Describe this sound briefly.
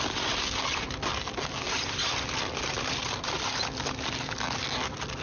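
Aluminum foil crinkling and crumpling as it is folded and pressed around a rack of ribs, in irregular rustles and crackles.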